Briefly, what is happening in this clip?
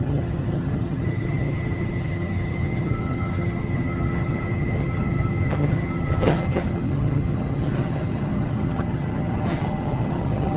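A train's steady low hum that holds unchanged.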